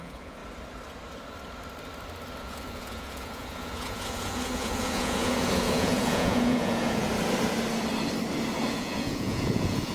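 A JR EF64 electric locomotive hauling a freight train of Chiki flat wagons loaded with rails, approaching and passing close by. The rumble builds for several seconds, with a steady hum as the locomotive goes by. Then the wagons' wheels run past on the rails.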